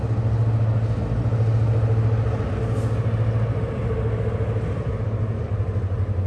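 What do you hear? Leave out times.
Freight train of tank cars rolling over a railway bridge overhead.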